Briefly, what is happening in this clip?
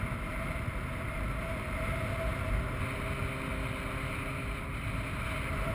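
Wind rushing over a skydiver's camera microphone during the descent under an open parachute.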